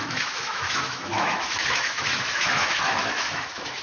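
Several excited dogs moving about on a bare hard floor, with irregular scuffling and short clicks.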